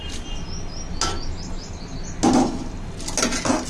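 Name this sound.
pouring food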